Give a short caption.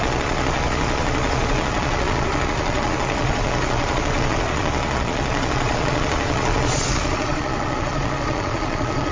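Lorry diesel engine idling steadily while the truck-mounted crane's boom is worked.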